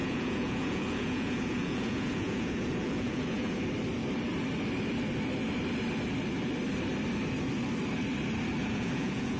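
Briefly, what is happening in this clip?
Freight train of tank wagons rolling past at close range behind a Škoda class 181 electric locomotive.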